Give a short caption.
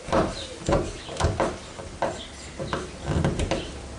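Irregular clicks, taps and knocks of a small wood screw being worked through the plastic rear spoiler into the tailgate by hand. The screw goes in with difficulty.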